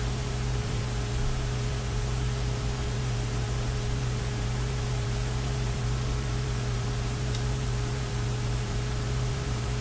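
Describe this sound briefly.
Steady electrical hiss and mains hum from the recording, with a couple of faint, brief clicks as small model parts and a screwdriver are handled.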